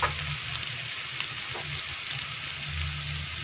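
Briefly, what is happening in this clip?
Mung dal and colocasia-leaf patties (alu vadi) shallow-frying in oil in a nonstick pan.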